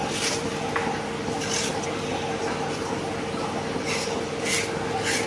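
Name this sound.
knife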